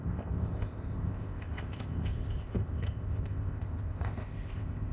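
Scattered light metallic clicks and clinks of hand tools and parts at the power steering pulley, over a steady low vehicle rumble.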